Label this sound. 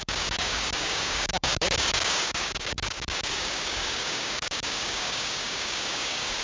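waterfall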